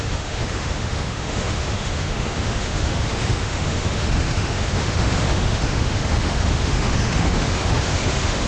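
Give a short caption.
Steady wind noise on the microphone: an even rushing hiss over a heavy low rumble, with no distinct calls.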